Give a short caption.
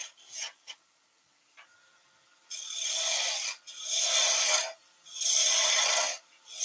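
A turning tool cutting a small wooden spindle on a lathe.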